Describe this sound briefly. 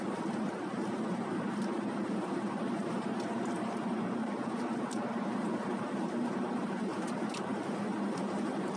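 Steady road and engine noise of a car cruising at highway speed, heard from inside the cabin: an even, low hum of tyres and drivetrain that holds level throughout.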